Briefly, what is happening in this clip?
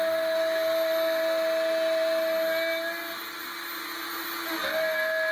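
Isel CNC gantry milling machine cutting aluminium.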